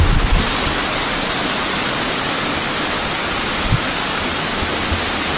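Small mountain stream rushing steadily over rocks, with a few low bumps near the start and one about three and a half seconds in.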